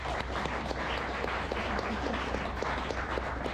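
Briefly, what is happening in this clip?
Audience applauding.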